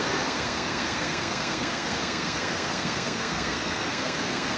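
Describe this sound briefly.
Steady rush of Brooks Falls, water pouring over the falls and through the river rapids, at an unchanging level. A few brief faint sounds stand out now and then.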